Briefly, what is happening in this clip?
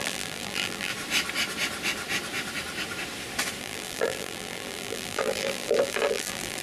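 A wooden beehive being opened and worked.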